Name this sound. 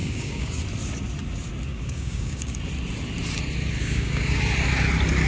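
motorbike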